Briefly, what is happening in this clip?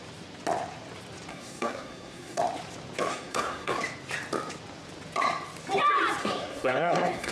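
Pickleball paddles striking a hard plastic ball in a long rally.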